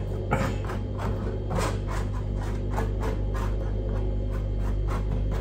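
Table knife spreading tomato relish over a naan bread: a run of soft scraping strokes, about three a second, strongest in the first couple of seconds.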